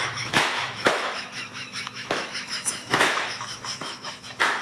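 A series of about five sharp cracks or smacks at irregular intervals, each with a short smear of noise after it.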